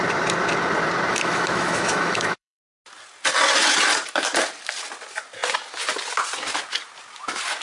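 A blade slitting the packing tape on a cardboard shipping box, then the flaps pulled open with scraping, crackling cardboard and rustling. Before this, a steady car-cabin rumble runs for the first couple of seconds and then cuts off abruptly.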